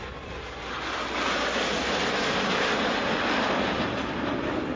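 Jet noise from four Blue Angels F/A-18 Hornets flying by in diamond formation. It swells about a second in, is loudest through the middle, and eases off near the end.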